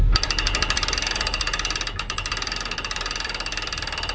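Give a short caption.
Hand-cranked boat trailer winch ratcheting as it hauls an airboat up onto the trailer, its pawl clicking rapidly over the gear teeth. A few separate knocks come first.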